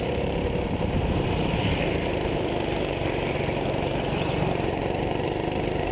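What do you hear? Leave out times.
Go-kart engine heard up close from the driver's seat, running hard around a track; its pitch climbs and falls again and again as the driver accelerates out of corners and lifts into the next.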